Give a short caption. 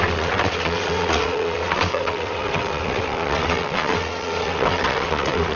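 Compact track loader's diesel engine running under load, with a hydraulic whine that wavers in pitch as the attachment digs into the dirt and roots around a tree. Frequent short knocks and clanks run through it.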